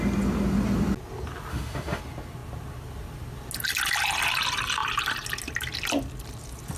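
Water poured from a large plastic bottle into a drinking glass, splashing for about two seconds from a little before halfway. It is preceded by a steady low hum that cuts off after about a second, and a few key clicks come near the end.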